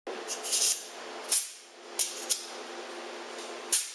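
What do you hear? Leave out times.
Pneumatic hand tool on a coiled air hose being handled and coupled up: about half a dozen short, sharp hisses and clicks over a steady hum. The sound starts and cuts off abruptly.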